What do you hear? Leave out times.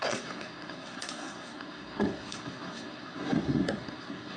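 Liquid poured from a bottle into a tall glass, with a few sharp clicks from handling the bottle and glass.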